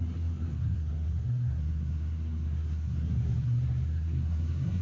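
Rock-crawling buggy's engine running under load as it crawls up a steep rocky climb: a steady, low engine note that hardly changes in pitch.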